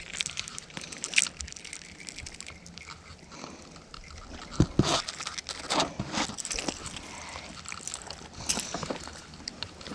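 Irregular rustling and crinkling with scattered sharp clicks: gloved hands and sleeves handling a small bass while the lure's hook is worked free of its mouth.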